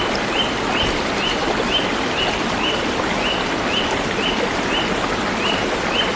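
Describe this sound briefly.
Katiki waterfall: water cascading down a rock face, a steady rushing noise, with series of short high chirps heard over it at times.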